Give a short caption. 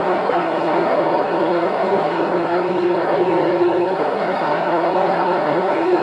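Petzholdt PDSM double-screw mixer running its electric drive with a steady hum, made of several even tones, while the jacketed mixing pan slowly tilts forward.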